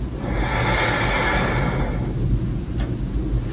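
A person taking two faint deep breaths, the first about half a second in and the second, a little stronger, near the end, over a low steady room hum.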